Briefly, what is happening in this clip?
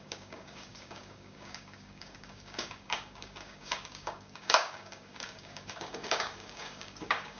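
Irregular clicks, taps and rustling from hands working a headset speaker, its cable and the padded lining into a motorcycle helmet.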